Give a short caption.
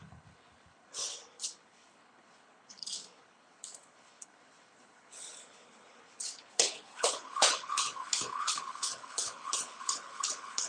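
Two loud, sharp exhales.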